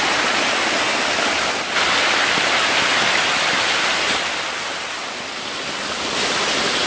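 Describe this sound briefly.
Dense, steady splashing and churning of water as a crowded pond of hybrid magur catfish thrashes at the surface in a feeding frenzy.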